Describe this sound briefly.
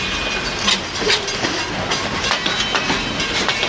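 CSX freight train's cars rolling past at steady speed, wheels clacking and knocking irregularly on the rails over a continuous rumble.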